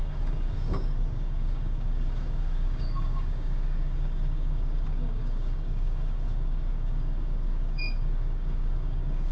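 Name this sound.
bus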